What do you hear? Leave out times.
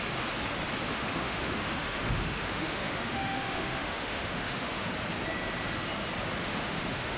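Heavy rain falling steadily, a dense even hiss.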